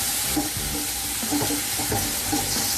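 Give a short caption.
Sliced pork frying in hot oil in an aluminium wok, sizzling steadily. A metal spoon stirs the pork.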